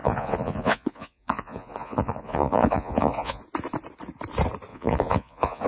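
A cat nibbling and pushing at the edge of a hole, making irregular soft clicks and crackles with a brief pause about one and a half seconds in.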